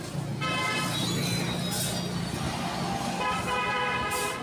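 A vehicle horn sounds twice, a short flat toot about half a second in and a longer one about three seconds in, over the steady low rumble of traffic.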